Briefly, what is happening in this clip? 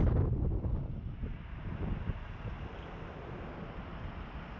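City road traffic heard from a moving bicycle.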